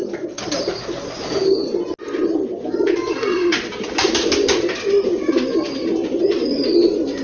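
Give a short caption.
Domestic pigeons cooing continuously, a low rolling coo repeating over and over. Short high chirps come and go above it, and a few brief bursts of noise cut across it.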